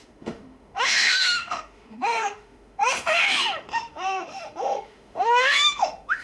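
Baby laughing and squealing in about five short, high bursts, starting about half a second in.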